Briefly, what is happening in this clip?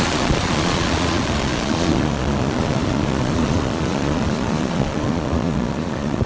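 Ocean surf breaking and washing.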